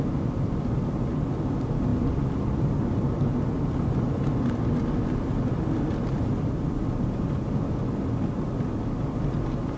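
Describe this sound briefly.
Steady road noise inside a moving car's cabin: a low, even rumble of engine and tyres while driving.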